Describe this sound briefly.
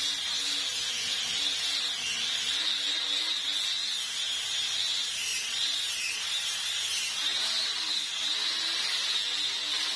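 Handheld electric disc sander running against a wooden plank, sanding dried homemade wood filler flush with the surface.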